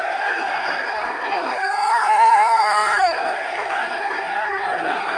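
Audience shouting and cheering for bodybuilders posing on stage, many voices overlapping, with one long drawn-out shout about two seconds in that rises and then falls away.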